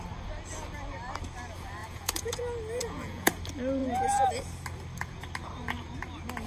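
Spectators at a baseball game calling out in scattered voices over a steady low hum, with one sharp crack a little before the middle.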